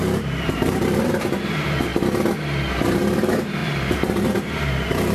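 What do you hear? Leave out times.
A turbocharged Nissan SR20DET four-cylinder engine is running unevenly, its revs rising and falling again and again, on its first start after standing for a year and a half.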